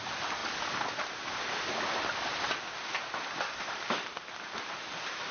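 Large hailstones and heavy rain pelting down as a dense, steady rush, with many sharp hailstone impacts cracking through it.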